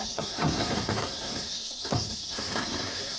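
Windshield wiper motor and its crank-arm linkage running, with a few irregular clunks and clicks over a steady hiss. The owner reckons something in it was in a bind and broke.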